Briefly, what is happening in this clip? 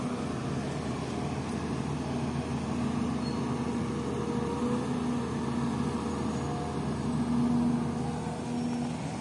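A concrete mixer truck drives past.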